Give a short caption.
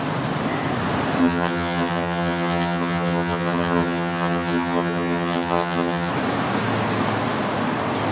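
Steady road traffic noise from a city road bridge.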